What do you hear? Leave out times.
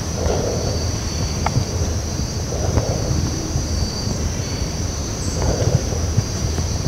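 Steady, high-pitched chorus of insects such as crickets in the woods.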